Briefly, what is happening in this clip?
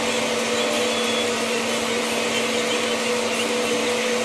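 Steady, unchanging whir of a small electric motor with a constant hum.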